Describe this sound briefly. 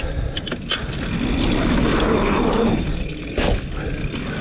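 Mountain bike rolling over dirt into a steep kicker.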